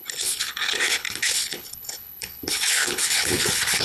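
Paper pages of a picture book rustling and being turned by hand: faint, irregular crinkling and scraping in two spells, the second near the end.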